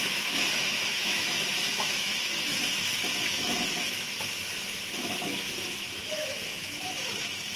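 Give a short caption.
Water hitting semolina roasted in hot oil in a kadhai: a loud sizzling hiss that starts suddenly and fades steadily as the water takes up the heat.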